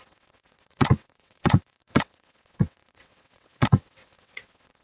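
Computer mouse button clicks: about seven short, sharp clicks at uneven intervals, some in quick pairs, as wires are placed in a circuit-drawing program.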